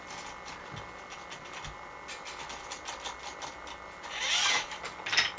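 Small toy car's mechanism clicking as it is wound up, a brief whir as it runs, then a loud clatter of wooden blocks about five seconds in as it crashes into the base of a block tower, knocking only a few blocks loose.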